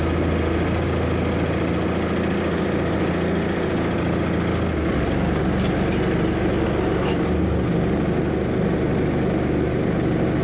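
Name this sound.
diesel engine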